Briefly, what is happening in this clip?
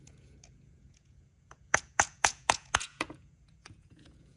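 Rusted, seized Briggs & Stratton recoil-starter ratchet assembly being knocked against a workbench to free and split it: scattered knocks.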